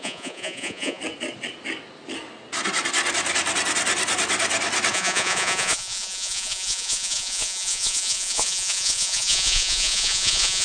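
Kitchen preparation sounds: quiet rhythmic scraping strokes, then a louder, fast, even rasping of food being grated on a metal grater. Then a steady sizzle of food frying in a pot, which slowly grows louder.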